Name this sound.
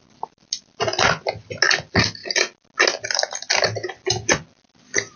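laptop handling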